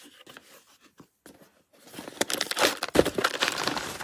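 Clear plastic packaging and a cardboard box crinkling and rustling as a model engine is handled out of its box. There is light handling for the first two seconds, then dense crinkling with many sharp crackles from about two seconds in.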